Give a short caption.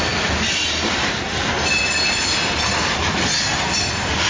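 A freight train of covered hopper cars rolls slowly past close by. The steel wheels clatter over the rail joints, with short high-pitched squeals from the wheels now and then.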